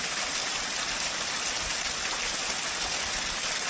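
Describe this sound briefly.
Waterfall: water dropping about 72 m over three tiers, a steady, even rush with uneven low rumbles underneath.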